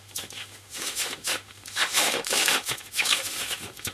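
Plastic cling film crinkling and rustling as it is peeled off a foam tray of ground meat, a run of rapid crackles that grows louder about halfway through.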